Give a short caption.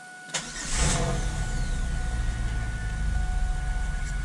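A few light clicks.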